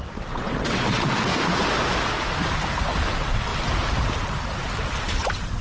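Sea surf on the shore: a wave breaks about a second in and washes up the beach as a long hiss, with wind rumbling on the microphone.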